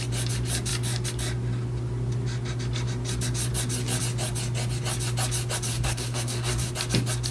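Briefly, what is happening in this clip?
Colored pencil scratching rapidly back and forth on paper as a large area is shaded in.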